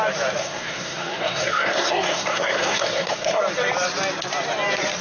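Chatter and calls of many people mingling at a distance, with no single voice close, and a few sharp clicks in the second half.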